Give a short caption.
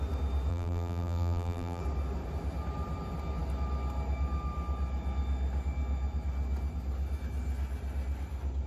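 CSX diesel freight train passing close by.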